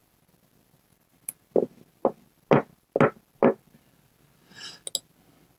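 Five dull knocks, about half a second apart, then a brief faint rustle and two sharp clicks.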